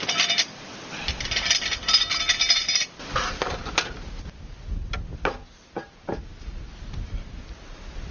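Hand saw cutting a board in quick strokes over the first half, with wind rumbling on the microphone; then a few sharp knocks of boards being handled.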